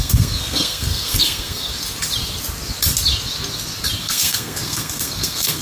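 Small hand hoes scraping and clicking irregularly against garden soil as potato plants are earthed up, with birds chirping in the background.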